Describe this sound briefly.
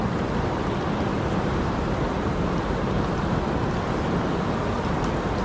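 River rapids rushing: a steady, even noise of white water.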